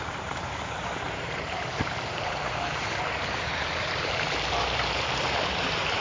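Water gushing steadily from a hose outlet into a fish pond, a rushing noise that grows slowly louder.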